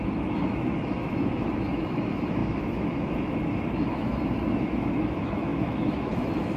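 Steady rumble and rushing hiss inside the passenger cabin of a THSR 700T high-speed train running at speed.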